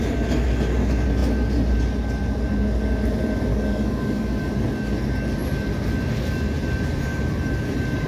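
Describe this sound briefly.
Railroad grade-crossing bells ringing in a fast, even rhythm while a diesel-hauled freight train approaches and rolls through the crossing.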